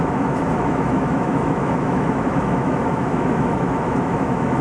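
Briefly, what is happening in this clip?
Steady in-flight cabin noise of an Airbus A320-251N: a constant rush of airflow with the even hum of its CFM LEAP-1A engines.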